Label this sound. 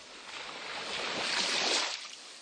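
waves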